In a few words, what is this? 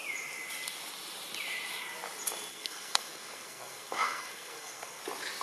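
animal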